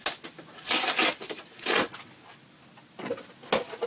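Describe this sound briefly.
A cardboard shipping box being opened and its contents pulled out: a series of short tearing, rustling and scraping noises.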